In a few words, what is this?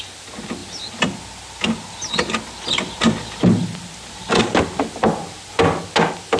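horse trailer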